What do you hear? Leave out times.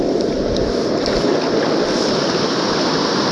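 Steady rush of a shallow, clear river flowing over a stony bed.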